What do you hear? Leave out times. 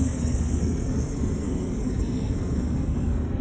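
Steady low background rumble with a constant hum, the kind of outdoor noise that distant traffic, wind or a nearby machine make.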